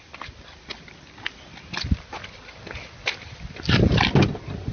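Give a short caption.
Footsteps and scattered light knocks.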